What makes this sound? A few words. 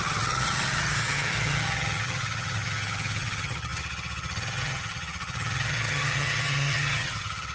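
motorcycle engine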